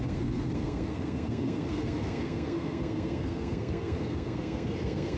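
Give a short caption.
A diesel-hauled express passenger train rolling into the station and passing close by, with a steady heavy rumble of wheels on rail as the carriages go past.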